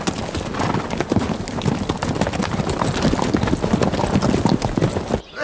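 Hoofbeats of a troop of cavalry horses riding off down a dirt street: many hooves clattering at once in a dense, uneven patter. The clatter cuts off suddenly about five seconds in.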